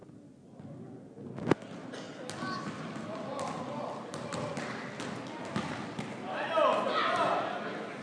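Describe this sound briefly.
A basketball bouncing on a hard gym floor amid shouting from players and spectators, echoing in the hall.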